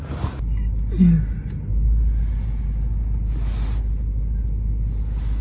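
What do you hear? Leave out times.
BMW E9x M3 with a V8 ploughing off the road into a deep snow bank, heard from inside the cabin.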